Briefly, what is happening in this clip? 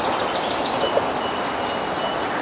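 Outdoor ambience: a steady hiss with rapid, irregular high-pitched ticking throughout, and a faint thin whistle that comes and goes a few times.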